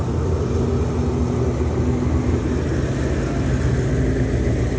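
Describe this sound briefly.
A diesel train engine running with a steady low hum, slowly growing louder.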